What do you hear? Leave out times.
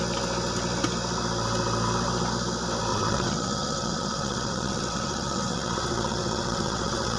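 Diesel engine of a JCB 3DX backhoe loader idling steadily.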